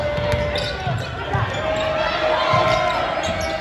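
Basketball dribbled on a hardwood gym floor, a series of low thuds, under the chatter and shouts of spectators in the echoing gymnasium.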